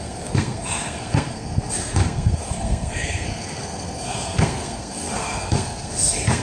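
Irregular dull thumps and knocks of a body and feet moving on an exercise mat laid over a concrete floor during ab exercises, the loudest right at the start.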